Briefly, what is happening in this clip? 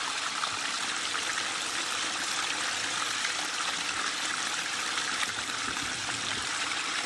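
Pondless backyard waterfall: water spilling over stone ledges and splashing onto river-rock gravel, a steady trickling rush.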